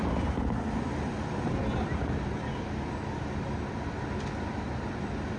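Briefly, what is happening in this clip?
Diesel engines of idling fire apparatus rumbling steadily.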